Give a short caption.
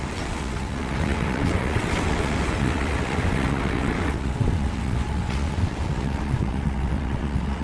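Wind buffeting the microphone over the low, steady rumble of a boat's engine and water churning against the hull.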